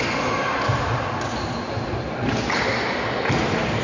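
Volleyballs being struck, echoing in a large sports hall. Two sharp hits stand out, about a second in and near the end, over a steady background of hall noise and voices.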